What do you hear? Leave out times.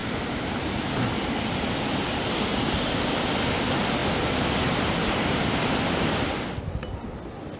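Waterfall rushing as a steady, even roar that grows slightly louder.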